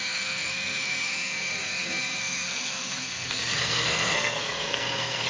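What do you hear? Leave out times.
Angle grinder with an abrasive disc grinding down the surface of a damaged steel excavator bucket pin, a steady, loud grinding hiss.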